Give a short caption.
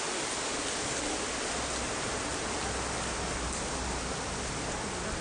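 Steady, even hiss of outdoor background noise.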